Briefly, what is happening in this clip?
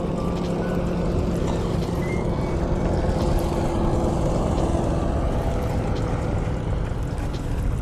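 Bow-mounted electric trolling motor humming steadily over water and wind noise.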